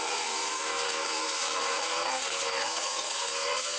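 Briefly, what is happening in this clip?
Backpack brush cutter's engine running at high speed, its pitch wavering up and down as it works.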